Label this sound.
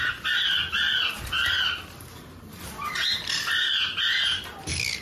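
conure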